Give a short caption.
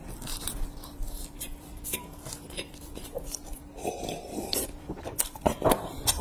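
Close-miked chewing of crunchy food: crisp crackles and mouth clicks in irregular bursts as a bitten piece is chewed.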